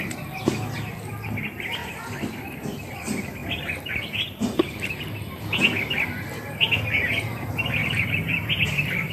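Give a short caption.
A flock of small birds chirping and chattering nonstop, many short calls overlapping, over a low steady hum.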